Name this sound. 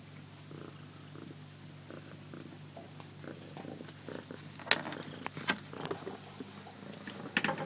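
hamster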